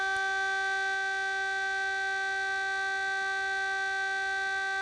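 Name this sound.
siren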